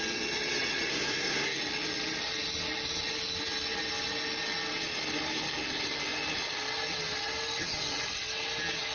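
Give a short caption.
Electric angle grinder running and cutting through a metal bar. It gives a steady whine with a grinding hiss.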